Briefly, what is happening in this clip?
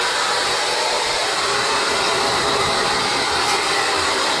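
Handheld hair dryer blowing steadily as it dries a wet dog's coat, its rush swelling and easing as it is moved about. A few soft low thumps come through now and then.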